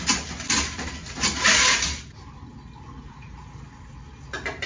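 Toilet auger being cranked and worked in a toilet drain, its cable scraping and rattling in a rapid, irregular run, while the retriever head has hold of the clog. The scraping stops about two seconds in, leaving only a few light clicks near the end.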